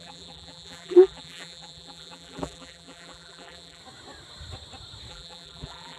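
A chicken gives a single short cluck about a second in, over a steady high-pitched insect buzz.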